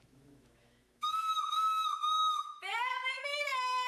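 A high, whistle-like tone held for about two seconds, then a lower note that glides up and bends.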